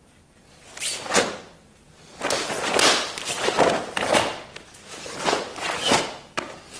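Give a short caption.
Karate uniforms swishing and snapping in quick bursts, with sharp slaps and thuds from blocks, strikes and foot stamps.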